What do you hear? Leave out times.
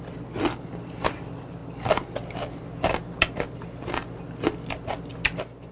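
Close-up chewing of a mouthful of raw, soy-and-chili-seasoned chilge (small mud crabs).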